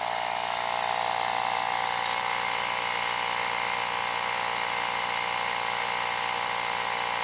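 Air compressor running steadily, inflating a tubeless tyre through its valve so the bead slowly seats against the steel rim.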